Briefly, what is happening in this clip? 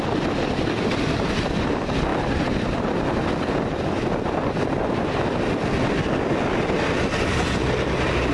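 Steam-hauled passenger coach rolling along the track, a steady running noise of wheels on rails with faint clicks, heard from the coach window.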